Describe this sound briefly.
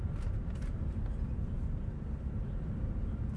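Steady low rumble of an Airbus A380's engines and airflow heard inside the cabin on final approach.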